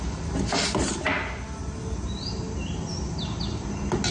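A spoon knocks a few times against the cooking pot about a second in and once more near the end, over a steady low rumble from the stove. Several short bird chirps sound in between.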